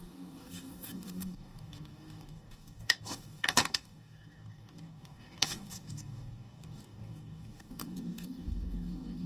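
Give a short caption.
Pencil and small hard objects handled on a plywood board.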